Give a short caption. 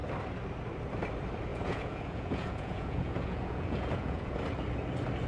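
Railway passenger coaches rolling past on jointed track, their wheels clicking over the rail joints in an uneven rhythm over a steady rumble.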